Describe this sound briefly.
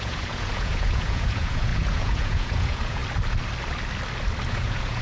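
Koi pond waterfall and babbling brook: water splashing and trickling steadily.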